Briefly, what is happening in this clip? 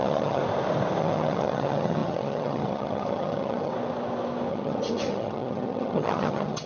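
Freightliner Cascadia day-cab tractor's diesel engine running, its pitch shifting a little.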